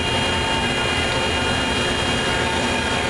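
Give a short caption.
Tornos-Bechler ENC 162 CNC automatic lathe running under power: a steady, loud mechanical hum with several steady high whines over it.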